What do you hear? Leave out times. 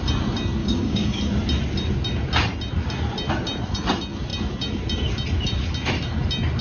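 Covered hopper cars of a freight train rolling past close by.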